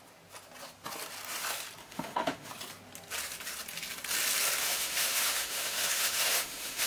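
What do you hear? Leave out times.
Cardboard packaging being handled and unpacked: rustling and crinkling of box flaps and wrapping, in long stretches, with a few sharp knocks and clicks.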